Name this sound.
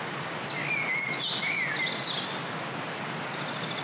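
birds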